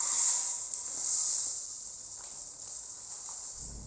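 Dry rice grains pouring and shifting out of a plastic bag, a steady high hiss with crinkling of the bag, ending in a dull low thump.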